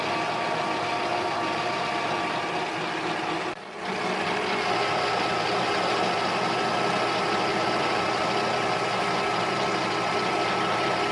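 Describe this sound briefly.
A mini lathe running under cut, its tool turning down the outside diameter of a 6061 aluminium pulley blank on an arbor.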